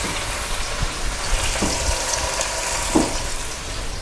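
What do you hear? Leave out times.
Beef chapli kebab freshly added to hot oil in a stainless steel pan, deep-frying: steady sizzling and bubbling with scattered pops.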